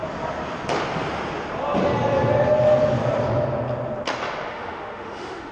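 Ice hockey play in a large, echoing rink: two sharp impacts, about three and a half seconds apart, ring through the hall. Between them come distant players' shouts.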